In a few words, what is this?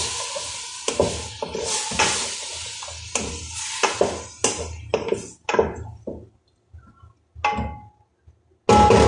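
cooking pot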